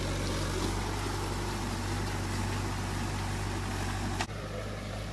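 Tractor diesel engine running steadily. A sharp click comes about four seconds in, after which it runs a little quieter.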